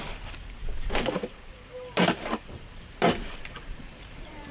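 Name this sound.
knocks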